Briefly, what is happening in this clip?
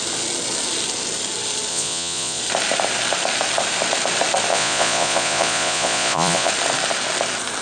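A spatula stirs melted chocolate in a glass bowl over hot water, making soft scrapes and small clicks.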